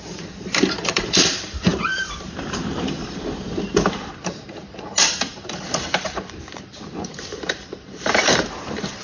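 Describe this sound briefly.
Hard plastic clicks, clacks and knocks from a toy garbage truck's hand-worked lifting arm and small plastic toy bins being moved and set down on a hardwood floor, coming at an uneven pace.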